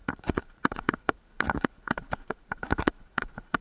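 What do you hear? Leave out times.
Irregular clicks and taps coming in quick runs with short pauses, with a faint high hum under the busiest stretches: handling or rattle noise on the camera itself.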